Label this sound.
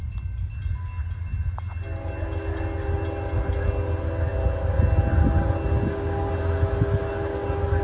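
train horn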